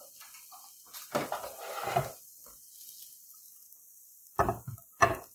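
A spatula scrapes sautéed onions and peppers out of a Ninja nonstick frying pan into a ceramic bowl. A stretch of scraping comes early, then three sharp knocks of the spatula against the pan near the end.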